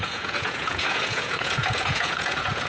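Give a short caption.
Bicycle being ridden: tyre noise with frequent small rattles and clicks.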